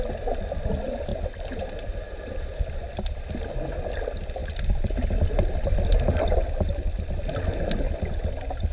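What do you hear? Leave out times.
Muffled underwater noise heard through a submerged camera.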